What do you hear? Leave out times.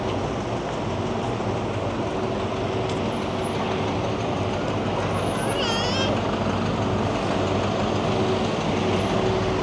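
Downtown street traffic: a steady hum of passing and idling vehicles.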